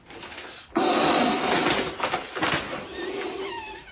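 Breath blown by mouth into the opened check valve of an inflatable sleeping pad: a long rushing hiss that starts about a second in, with a few faint squeaks near the end.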